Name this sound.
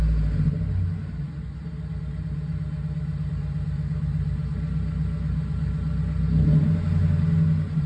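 car exhaust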